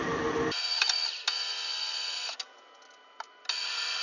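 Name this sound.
lathe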